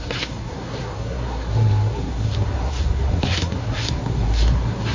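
Fingers mixing cooked rice with red amaranth saag on a steel plate: faint soft squishing with a few short crisp clicks.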